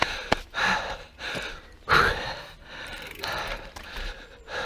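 Mountain bike clicking and rattling in a string of sharp ticks, with several hard breaths or gasps from the rider, the loudest about two seconds in.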